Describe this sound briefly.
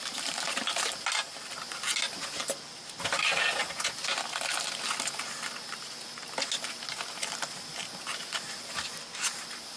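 Irregular clicks, taps and short rattles of small parts being handled as a mast is fitted into its mounting in a model ship's hull.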